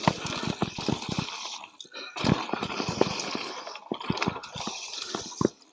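Mountain bike being ridden down a dirt trail: tyre noise in three rushes of a second or two, with many sharp rattles and knocks from the bike.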